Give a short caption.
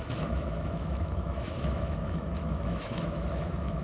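Kick scooter's small hard wheels rolling over asphalt: a steady drone over a low rumble, with scattered sharp clicks and ticks as the wheels run over bumps in the pavement.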